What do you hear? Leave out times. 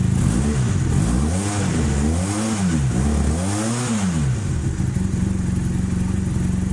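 Honda motorcycle engine running steadily, its exhaust led through a makeshift external silencer of flexible aluminium duct fitted over the muffler outlet to tame a very loud exhaust.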